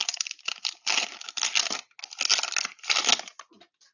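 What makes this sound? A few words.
plastic wrapper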